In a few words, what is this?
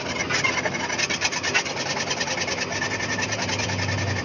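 file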